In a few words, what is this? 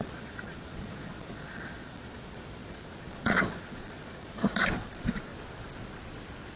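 kayak paddle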